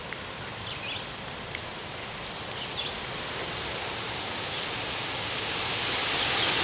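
Outdoor wind and rustling noise, a steady hiss that grows louder over the last few seconds, with faint short clicks scattered through it.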